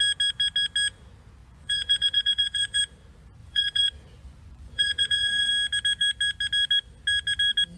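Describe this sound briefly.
A metal-detecting pinpointer beeping as it is pushed through loose dug soil.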